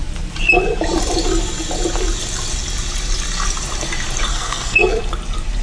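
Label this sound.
running water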